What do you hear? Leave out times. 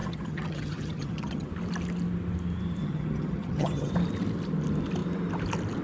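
Kayak paddle strokes: the blades dip and splash.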